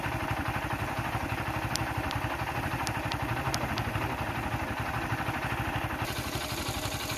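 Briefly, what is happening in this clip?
Small motorcycle engine idling steadily, a low even rumble that runs on without revving.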